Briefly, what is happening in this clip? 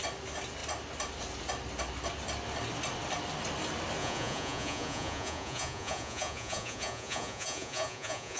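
Popcorn kernels popping inside a lidded metal saucepan as it is shaken.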